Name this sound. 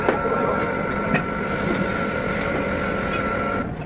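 workshop tools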